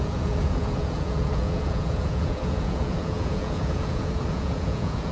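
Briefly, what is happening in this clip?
Inside the cabin of a 1986 Jeep Grand Wagoneer with its AMC 360 V8 pulling away and gathering speed.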